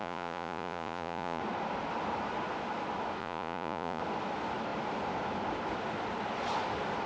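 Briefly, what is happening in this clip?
Steady engine, tyre and wind noise heard from inside a moving car.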